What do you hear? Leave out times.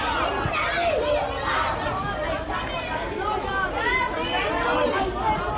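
Children's voices shouting and calling over one another on a football pitch, many at once and none clearly heard as words.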